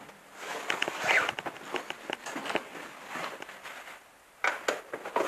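A door knob rattling and clicking as it is turned, then shuffling footsteps and irregular rustling and knocks.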